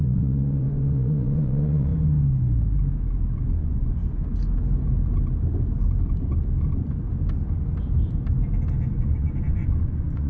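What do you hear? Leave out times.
Car being driven, with a steady low road rumble.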